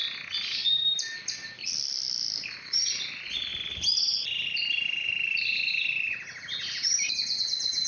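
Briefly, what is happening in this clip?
Canary singing.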